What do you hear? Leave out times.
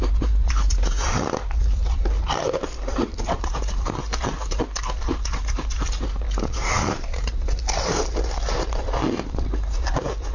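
Crunchy bites and chewing of a large crispy tartary-buckwheat puff block, a close, dense run of irregular crackling crunches.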